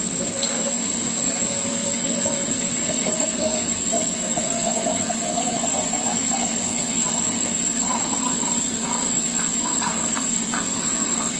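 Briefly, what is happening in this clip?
Orange juice running from a stainless-steel filling valve into small plastic bottles, over a steady hiss and hum of machinery.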